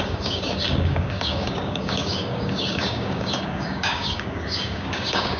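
Parrot's beak clicking and scraping on the plastic cap of a water bottle as it bites at it, a string of irregular sharp taps with faint chirpy sounds between them.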